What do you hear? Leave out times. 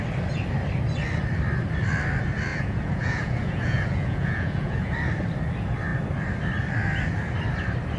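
Wild birds calling again and again in short calls, over a steady low rumble of background noise.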